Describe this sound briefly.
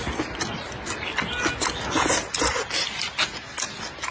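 Close-miked sounds of a man eating with chopsticks: chewing and lip-smacking, full of irregular sharp wet clicks.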